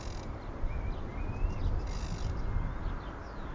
Barrio Plateria, Monteagudo, Murcia, España - Biofonía
Ciprés crujiendo al mecer del viento, una suerte de chicharra simulada.
Grabado con Zoom H3VR.
Cypress cracking in the swaying of the wind, a kind of simulated cicada.
Recorded with Zoom H3VR.
14 April 2021, 11:51